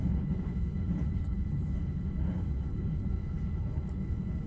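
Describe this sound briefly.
Inside an electric passenger train running along the track: a steady low rumble with a faint, steady high whine and occasional light clicks.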